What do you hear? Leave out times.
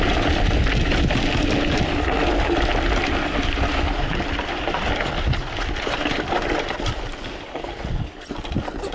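Mountain bike descending a dirt trail: wind rushing over the microphone and tyres rolling on dirt, with clicks and rattles from the bike over bumps.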